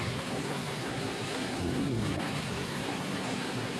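Steady rain falling on the ground and pavement, with a brief low rumble swelling about one and a half seconds in.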